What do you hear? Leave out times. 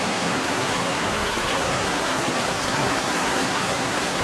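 Steady rush of a shallow, rocky creek flowing over stones.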